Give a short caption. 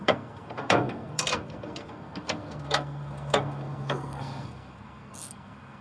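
Fine-toothed ratcheting box-end wrench (GearWrench 120XP) clicking as it is swung back and forth to tighten a bolt.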